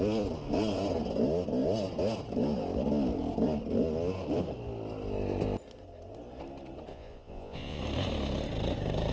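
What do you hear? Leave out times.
Dirt bike engine revving up and down again and again as it is ridden along a rough forest trail, heard close up from the rider's helmet camera.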